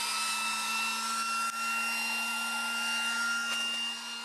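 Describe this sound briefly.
A small electric blower running steadily: a whooshing rush of air with a thin high whine and a low hum, whose pitch creeps slightly upward.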